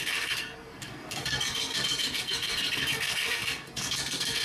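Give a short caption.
A long-handled turning gouge cutting into a large log spinning on a wood lathe: a hissing scrape of shavings being peeled off.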